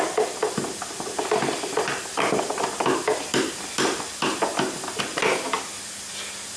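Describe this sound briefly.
Phillips screwdriver backing screws out of a Kawasaki Ninja 1000SX's plastic airbox cover: irregular clicks and light knocks of the tool against screw heads and plastic.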